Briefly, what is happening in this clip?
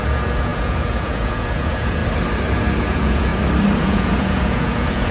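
Steady background noise of a workshop.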